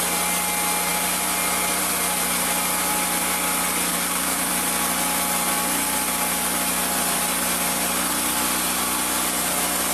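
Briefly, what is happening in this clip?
Portable band sawmill cutting through an oak trunk: the mill's engine running steadily under load while the band blade saws along the length of the log.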